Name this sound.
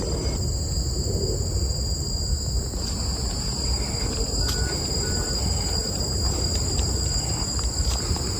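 insects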